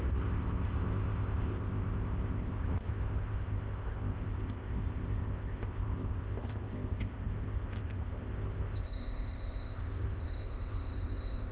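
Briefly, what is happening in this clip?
Steady low rumbling background noise, with a few faint clicks as test leads and a relay are handled.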